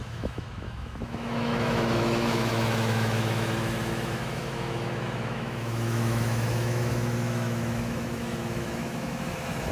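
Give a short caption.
Ride-on lawn mower's engine running steadily as it mows, its drone growing louder and softer as it moves about the lawn.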